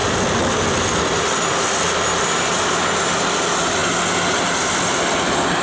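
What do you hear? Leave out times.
Diesel heavy equipment running.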